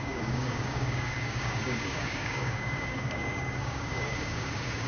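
Steady mechanical hum and rush with a thin, steady high whine, under indistinct voices.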